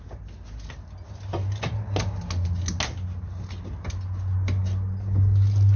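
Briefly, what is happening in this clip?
Scattered light clicks and taps from hands-on work fitting a new front axle shaft, heard over a low steady hum.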